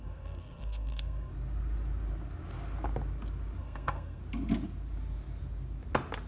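Small clicks and taps from handling an LED spotlight driver board and a replacement electrolytic capacitor, with a brief hiss about half a second in and a sharp click near the end, over a low steady hum.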